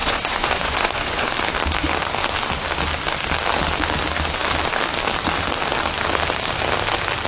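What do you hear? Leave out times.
Footsteps crunching through dry leaf litter and twigs on a woodland floor: a steady, dense crackle of small clicks and rustles.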